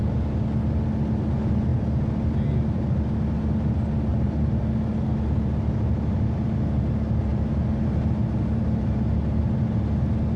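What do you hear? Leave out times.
Aircraft cabin noise: engines and airflow give a steady, loud drone with a constant low hum that does not change.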